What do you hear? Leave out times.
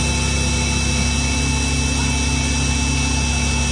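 CNC milling machine running a conrod profile program: a steady spindle and motor whine with several steady tones.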